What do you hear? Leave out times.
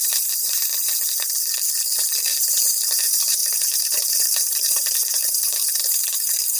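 Pieces of turmeric-coated dhela fish shallow-frying in hot oil in a nonstick pan, sizzling steadily with a constant crackle of small pops.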